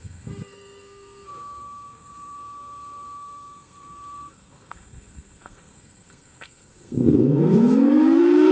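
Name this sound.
tornado siren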